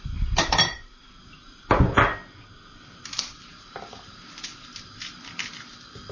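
Kitchen handling noises: a clatter with a ringing clink of dishes about half a second in, then a heavier knock as the wall cupboard door shuts. After that come faint, scattered crackling clicks as a garlic bulb is broken into cloves and peeled by hand.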